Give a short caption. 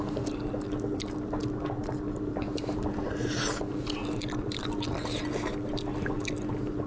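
Wet squelching and sticky tearing as saucy braised pork is pulled apart with plastic-gloved hands.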